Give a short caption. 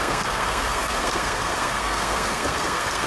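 Steady rain falling, an even hiss with scattered sharp drop ticks.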